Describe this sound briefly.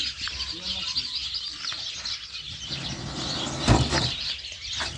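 Birds chirping.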